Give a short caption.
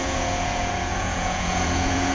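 Align T-Rex 450 V2 electric RC helicopter in flight: a continuous high-pitched motor whine with rotor noise, its pitch wavering slightly as it manoeuvres.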